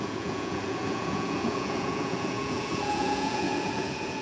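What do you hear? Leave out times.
Adelaide Metro 4000-class electric multiple-unit train running through the station.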